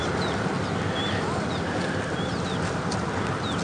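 Small birds chirping: short high chirps, some sliding down in pitch, two or three a second, over a steady rush of wind.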